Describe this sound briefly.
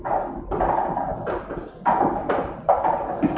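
Small numbered balls clattering inside a clear plastic lottery drum as it is turned by hand.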